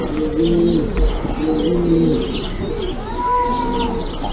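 Domestic pigeons cooing over and over, low rolling coos coming about once a second, with faint high chirps above them.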